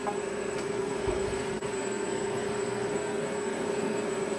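Steady machine hum with an even hiss, one held tone throughout. Right at the start comes a light click as a hand tool is set down on the table.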